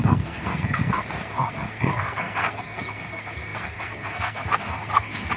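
Dog panting softly, with scattered light rustles.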